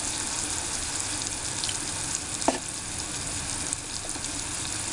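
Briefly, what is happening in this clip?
Miniature french fries deep-frying in a tiny pot of hot oil.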